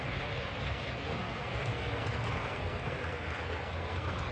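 Heljan OO gauge Class 25 model diesel locomotive and its coaches running along the layout track: a steady rumbling hiss of the train on the rails, with a few faint clicks.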